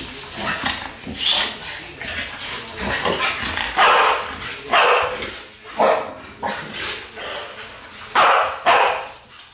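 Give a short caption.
American bulldog barking at animals on a television screen: a string of short, loud barks with pauses between them.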